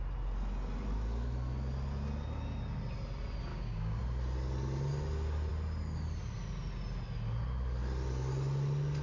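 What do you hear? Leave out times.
Caterpillar diesel in a semi truck pulling away through the gears, heard from inside the cab.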